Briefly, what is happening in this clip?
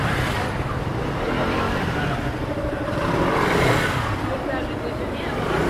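City street traffic: cars and motor scooters passing one after another.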